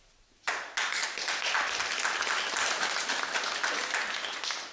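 Audience applauding: clapping starts abruptly under a second in, holds steady, and fades out near the end.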